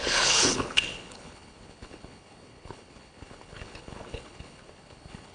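A person eating a hot boiled egg and biryani by hand: a short, loud rush of breath at the start, a sharp click about a second in, then quiet chewing with soft wet clicks.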